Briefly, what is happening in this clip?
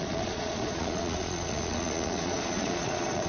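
De Havilland Canada Twin Otter floatplane's PT6A turboprop engines running at low taxi power, a loud steady drone with a high turbine whine that drifts slowly up and down in pitch.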